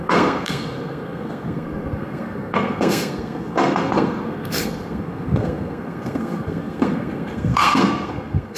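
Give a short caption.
Scattered sharp clicks and knocks of motor parts being handled and fitted together: a plastic end cap with a ball bearing and a magnet rotor's steel shaft. About eight of them.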